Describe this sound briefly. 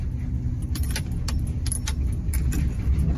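A truck's engine running low and steady as it creeps along a rough dirt trail, with frequent light clinks and rattles from inside the cab as it jolts over the ground.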